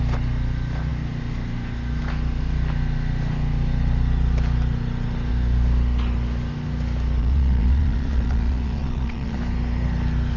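A steady low hum and rumble that swells and fades, with faint footsteps on a concrete sidewalk. Near the end come a few louder scuffing, hissing sounds.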